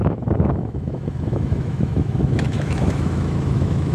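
Motorcycle engine running steadily at cruising speed, with a constant rush of road and wind noise.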